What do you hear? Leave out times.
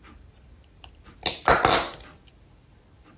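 Handling noise of thin beading wire being threaded through a bead and a wind-chime top disc: small scratches and clicks, with two short clusters of rustling and clicking.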